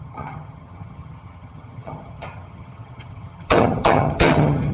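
Three quick blows of a rubber mallet tapping a plastic wheel insert into the corner of a sheet-metal grill cabinet, the steel panel ringing briefly after each strike. A few faint clicks come first as the insert is set in place.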